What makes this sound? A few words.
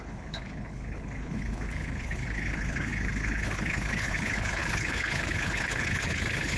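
diesel engine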